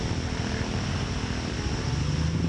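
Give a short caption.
Engines of several motor scooters running as they come round a bend and pull up, their pitch shifting as they slow and settle.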